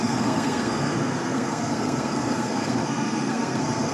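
Charcoal forge fire under a forced air blast, a steady rushing roar as the kored blades heat for hardening.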